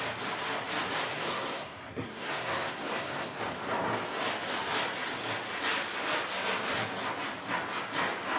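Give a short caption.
Hand sanding block rubbed back and forth over a Styrofoam boat hull, shaping the foam.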